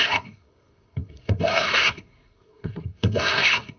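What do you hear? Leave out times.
Record 0311 shoulder plane with a freshly sharpened iron taking shavings along a rebate in a wooden board. It makes repeated short cutting strokes.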